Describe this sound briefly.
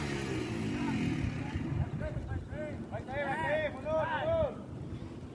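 Trail dirt bike engine revving in quick repeated rises and falls as the bike struggles up a steep, loose dirt climb, its rear wheel spinning in the soil.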